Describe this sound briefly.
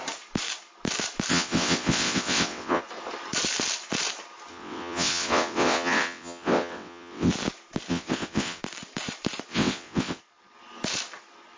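Wire-feed (MIG) welder tack-welding the joints of a square steel-tube frame: a series of short, sharp crackles and pops as the arc strikes and stops.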